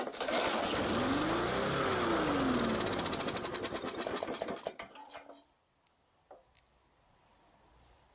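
Briggs & Stratton 3.75 lawn mower engine, fuelled on straight rubbing alcohol, pull-started: it fires at once and runs for about five seconds, its speed rising and then falling, then it stumbles and dies. A few small clicks follow near the end.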